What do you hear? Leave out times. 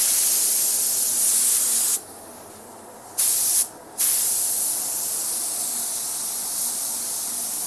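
Gravity-feed paint spray gun hissing with compressed air as it lays a wet coat of paint on a car hood.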